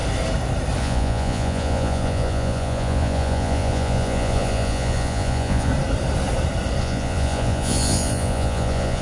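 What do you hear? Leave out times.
Amtrak Auto Train's autorack cars rolling steadily past, wheels rumbling on the rails, with faint steady wheel squeal.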